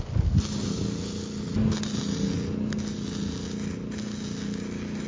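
Flux-core MIG welding arc, 0.030 wire on 3/16-inch steel: a steady crackling hiss from about half a second in, over a steady low hum. It is a first practice bead at her starting settings, and she judges it is not going well.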